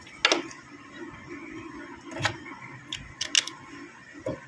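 Small plastic-and-metal clicks of a spark plug cap being handled and pushed onto a spark plug that has worked loose: one sharp click about half a second in, then several lighter clicks over the last two seconds.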